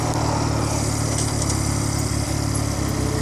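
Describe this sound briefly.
Cruiser motorcycle engine running steadily at low speed while being ridden.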